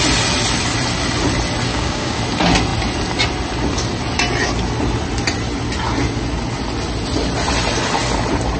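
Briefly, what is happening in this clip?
Liquid split-pea dal pouring into a large aluminium pot of seasoned rice and being stirred in with a metal spoon: a steady wet sloshing, with a few clicks of the spoon against the pot.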